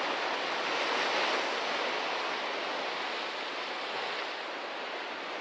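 Ocean surf breaking on a rocky shoreline: a continuous wash of waves that swells about half a second in and then slowly eases off.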